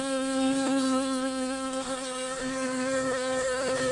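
A bee buzzing in one steady, droning hum that wavers slightly in pitch.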